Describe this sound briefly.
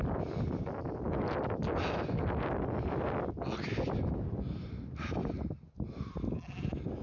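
Sheep bleating, over wind rumbling on the microphone.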